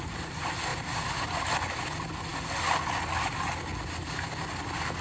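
Steady hiss and low hum from a played-back audio recording, with no clear voice in it.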